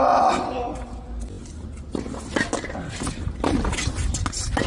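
Sharp knocks of a tennis ball on a hard court: two loud ones about two seconds apart, with a fainter one between. A voice is heard briefly at the start.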